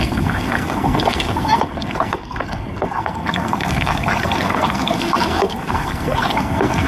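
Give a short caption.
Kayak being paddled: water splashing and dripping from the paddle blades and lapping against the hull, swelling and fading unevenly with the strokes.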